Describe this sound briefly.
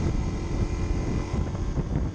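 Motorcycle engine running at steady speed under heavy wind buffeting on a helmet-mounted microphone.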